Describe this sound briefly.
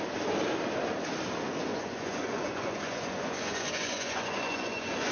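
Freight train cars (covered hoppers and a tank car) rolling past close by: a steady rumble and rattle of steel wheels on the rails.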